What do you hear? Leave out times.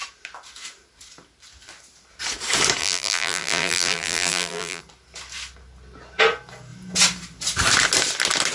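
Plastic food packaging crinkling and rustling in several bouts, with small clicks and taps from a plastic lid, as grated cheese is taken out and sprinkled by hand.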